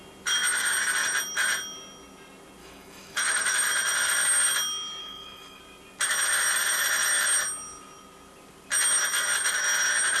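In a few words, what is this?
telephone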